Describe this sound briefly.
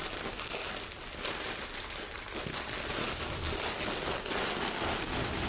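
Plastic packaging, a poly mailer and the clear plastic bag around a jacket, crinkling and rustling without a break as the jacket is unwrapped, with several sharper crackles along the way.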